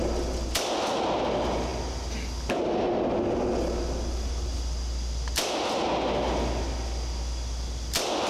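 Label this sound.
revolver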